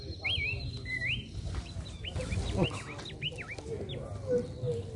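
A bird chirping over and over: short whistled notes, each rising or hooked in pitch, a few per second, over a steady low rumble.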